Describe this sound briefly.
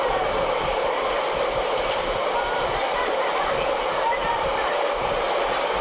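A passenger train running on the rails: a steady running noise with a faint, constant squealing tone.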